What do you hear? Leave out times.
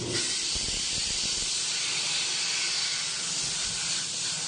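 A loud, steady hiss that holds through the whole stretch with no clear pitch.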